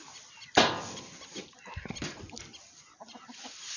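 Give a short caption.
Chickens clucking.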